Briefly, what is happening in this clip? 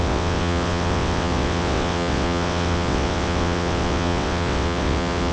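Fast river water rushing and churning over a low weir: a steady, unbroken rush of white water.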